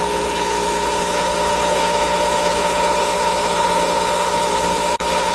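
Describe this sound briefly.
Electric air compressor running with a steady, unchanging drone.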